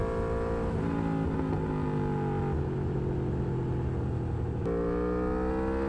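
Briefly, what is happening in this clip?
Aprilia Tuono V4 1100 Factory's V4 engine through an SC Project S1 exhaust with no catalytic converter, heard from inside the rider's helmet. The engine note falls for long stretches, broken by several sudden steps up.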